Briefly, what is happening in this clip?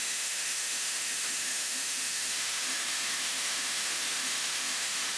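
Light clicks and taps as marinated beef is mixed with a wooden spoon in a stainless steel bowl.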